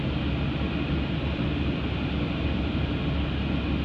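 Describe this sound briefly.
Steady running noise inside a moving vehicle, a low rumble with a faint high steady whine.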